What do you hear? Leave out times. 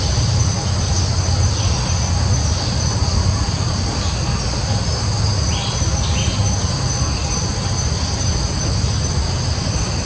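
Steady outdoor insect chorus, a continuous high-pitched drone of several unbroken tones, over a low steady rumble.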